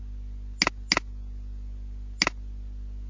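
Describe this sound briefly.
Computer mouse clicking.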